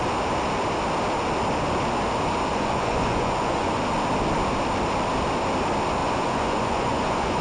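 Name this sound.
waterfall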